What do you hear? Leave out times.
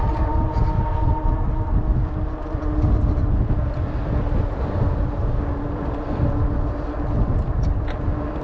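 Wind rushing over the microphone of a moving bike.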